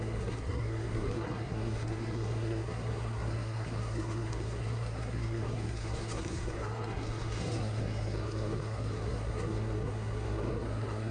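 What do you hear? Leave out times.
Off-road go-kart's small engine running at a steady, even pitch while driving, with its air filter removed, heard from the driver's seat.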